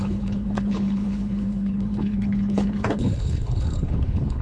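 Boat motor running with wind on the microphone. A steady hum cuts off about three seconds in, leaving a lower rumble, with a few faint clicks.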